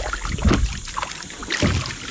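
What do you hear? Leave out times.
Kayak paddling.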